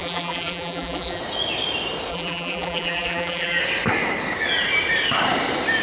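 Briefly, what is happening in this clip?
Several birds singing at once, a busy chorus of chirps and quick runs of repeated falling notes.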